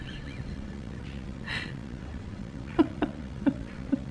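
A person's soft, breathy chuckles: a breath, then about five short falling laughs in the last second and a half.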